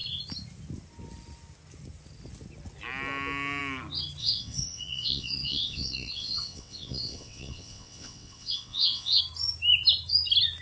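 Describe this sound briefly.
Cows in a grazing herd mooing.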